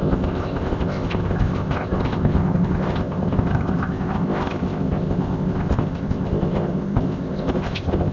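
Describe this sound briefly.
Alpine coaster cart running fast down its metal rails under gravity: a steady rumbling hum of the wheels on the track, with scattered clicks and rattles.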